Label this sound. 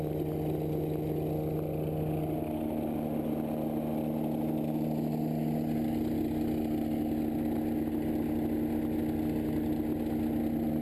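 aircraft engine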